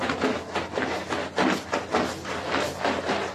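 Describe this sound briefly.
Push broom scrubbing a wet, soap-lathered rug in quick, repeated back-and-forth strokes, the bristles swishing through the foamy pile.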